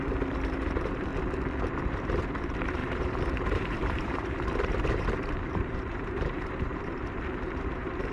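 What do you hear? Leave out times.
Techlife X7S electric scooter ridden along a forest track: steady tyre and wind noise with a faint steady motor hum, and occasional knocks and rattles over bumps.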